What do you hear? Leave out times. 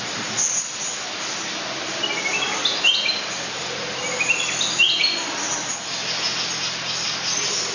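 Blue-crowned hanging parrot calling.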